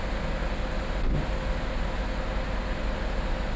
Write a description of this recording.
In the parking lot, In front of the convenience store, The weather is very hot